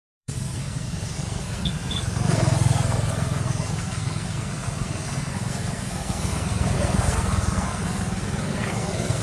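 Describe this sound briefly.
Low engine hum of passing motor traffic.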